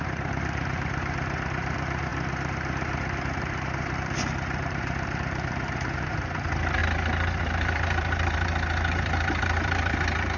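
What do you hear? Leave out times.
Tractor diesel engines running under load as a Sonalika 60 and another tractor pull against each other back-to-back.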